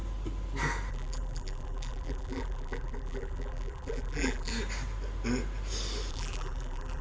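Two men trying to hold in their laughter: stifled snickers and wheezing, snorting breaths in short bursts, several times, over a low steady hum.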